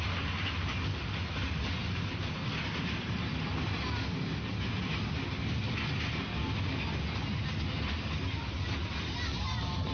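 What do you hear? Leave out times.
Small tourist train running along its rail track, heard from an open passenger car as a steady low rumble.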